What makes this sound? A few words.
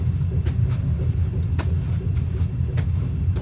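footsteps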